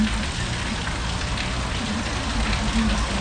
Bratislava-Old Town, Slowakei - prazska 01
Bratislava, Slovakia, 2 April 2016